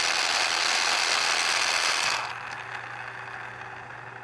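Battery-powered Trackmaster Hugo toy engine's motor and plastic gears whirring steadily. About two seconds in the motor is switched off and the sound drops sharply, leaving a faint hum that fades as the propeller winds down.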